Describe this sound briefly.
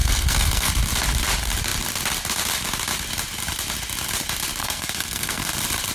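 Ground fountain firework spraying sparks: a steady hiss packed with rapid crackling pops.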